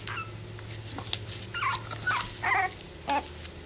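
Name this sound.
puppy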